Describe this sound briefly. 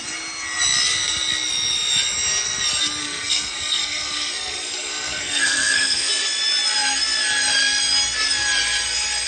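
Hand-held electric power saw cutting through a wooden board, its motor whining steadily with the pitch wavering under the load of the cut.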